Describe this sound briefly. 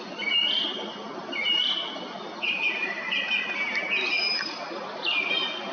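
White-backed woodpecker drumming on a tree trunk.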